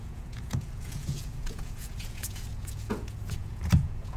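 Baseball cards being slid and flicked one by one through gloved hands: light, papery ticks and rustles, with a sharper tap about four seconds in, over a low steady hum.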